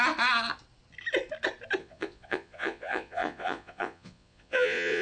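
A man laughing hard: a burst of quick laughter at the start, then a run of short breathy laughs, about three a second, and a drawn-out high voiced cry near the end.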